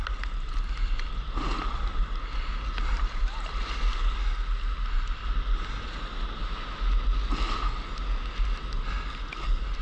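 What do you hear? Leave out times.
Wind buffeting an action camera's microphone over sea water lapping and splashing against a stand-up paddleboard, with many sharp ticks of water drops hitting the camera housing. A faint steady tone runs underneath throughout.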